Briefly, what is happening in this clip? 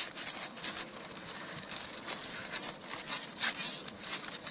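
Aluminium foil wrapping being cut with a knife, torn and peeled open by hand: a steady run of irregular crinkling and crackling.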